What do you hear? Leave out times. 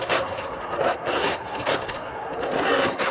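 Orange plastic snow shovel scraping across wet paving stones, pushing wet snow in repeated rough, irregular strokes.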